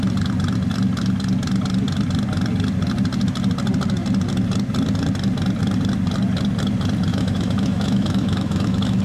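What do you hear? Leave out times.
First-generation Pontiac Firebird's engine idling steadily.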